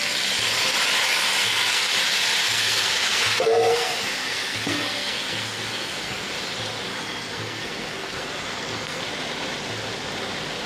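Hot vermicelli kunafa in an aluminium pan sizzling as cooled sugar syrup is poured onto it; the hiss swells over the first two seconds, then slowly dies down. A ringing metal clink, the loudest sound, comes a few seconds in, with a fainter click about a second later.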